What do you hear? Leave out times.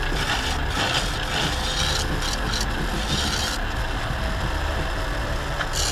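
Wood lathe running with a steady hum while a turning tool works the outside of a spinning claret ash bowl blank, giving a scratchy, hissing cut with scattered ticks.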